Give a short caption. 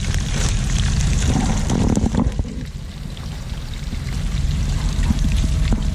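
Pieces of carp frying in a pan of plenty of hot oil.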